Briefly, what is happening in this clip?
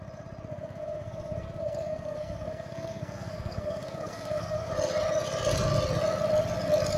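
Motor of a motorized country boat running steadily with a pulsing low rumble, passing under a concrete bridge.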